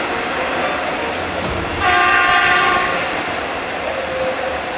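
Horn of a moving railway track-maintenance machine, a PBR 400 URS ballast regulator, giving one steady blast of about a second about two seconds in, over the low rumble of the machine running along the track.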